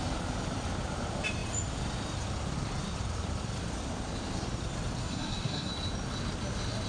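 Steady road traffic noise: vehicle engines running close by.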